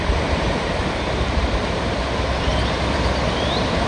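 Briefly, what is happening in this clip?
Steady wash of ocean surf breaking on a sandy beach, with low wind rumble on the microphone. A few faint, short rising chirps sound high above it.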